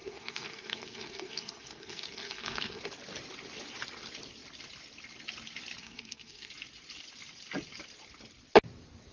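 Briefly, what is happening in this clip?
Running water pouring into a plastic tub of vegetables, splashing and trickling as they are washed.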